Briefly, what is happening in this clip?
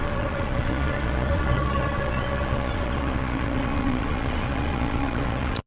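John Deere 8600i self-propelled forage harvester running steadily as it chops grass and blows it into a trailer, a steady mechanical drone with several held tones, mixed with the tractor pulling alongside.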